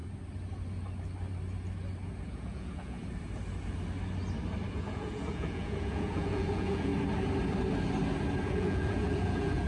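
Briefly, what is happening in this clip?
Train running on the rails and growing louder as it comes near.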